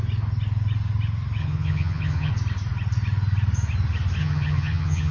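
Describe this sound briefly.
Outdoor ambience of birds chirping with steady high insect tones, over a low steady rumble.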